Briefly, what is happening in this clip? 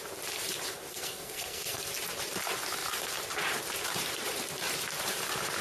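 Five-week-old puppies scuffling and pattering about on blankets: many light, irregular taps and scrapes.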